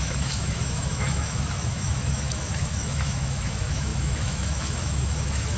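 Outdoor ambience: a steady low rumble with a thin, high, steady insect drone and faint chirps repeating evenly over it.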